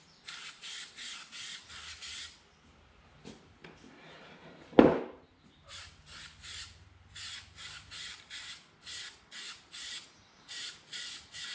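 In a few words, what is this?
spray paint can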